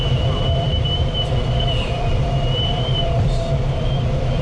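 Steady rush and rumble of air streaming over a glider's canopy in flight. A high, wavering whistle-like tone comes and goes above it.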